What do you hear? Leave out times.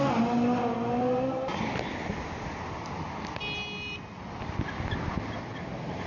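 A loud logo intro sound: a held tone that climbs in pitch in steps.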